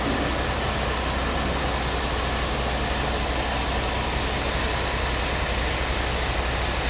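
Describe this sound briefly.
Scania G-series diesel tractor unit's engine idling steadily, a constant low running sound with a faint steady whine above it.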